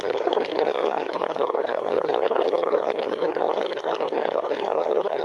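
Steady rushing noise of a bicycle riding along a wet street, its tyres on rain-soaked pavement together with wind, with many small ticks scattered through it.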